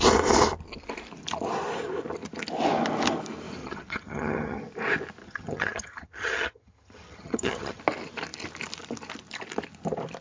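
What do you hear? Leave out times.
Close-miked slurping and chewing of Jjapaghetti black-bean-sauce instant noodles.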